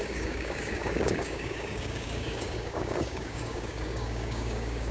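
Outdoor pedestrian-street ambience with a steady low wind rumble on the microphone and a couple of faint passing voices.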